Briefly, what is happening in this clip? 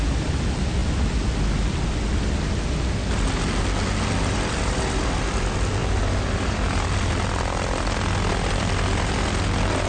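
Propeller biplane piston engines droning steadily over a rushing wash of wind and sea noise.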